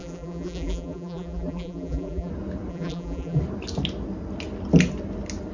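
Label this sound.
simmering stew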